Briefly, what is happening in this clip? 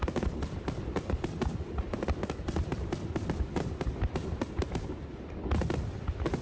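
Aerial fireworks going off in a rapid-fire barrage.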